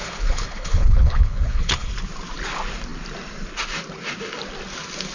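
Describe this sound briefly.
Folding camp chair being pulled from its stuff sack and set up: fabric rustling and sharp clicks as its poles snap into place.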